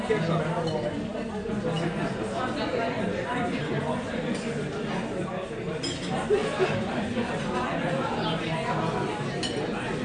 Hinter der Grieb, Regensburg, Deutschland - Biergarten Grevenreuther
Aussenaufnahme im Biergarten der Gasstätte Grevenreuther.